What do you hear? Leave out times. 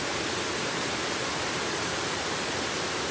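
Mountain stream rushing over rocks and small waterfalls: a steady, even rush of water.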